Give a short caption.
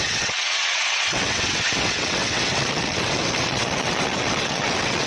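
Angle grinder with a thin cut-off disc cutting into the copper windings of an A/C compressor's motor stator: a steady harsh grinding.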